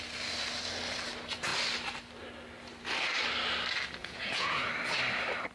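Soft movement noises and breaths close to the microphone, several short hissy ones spaced about a second apart, over a faint steady hum.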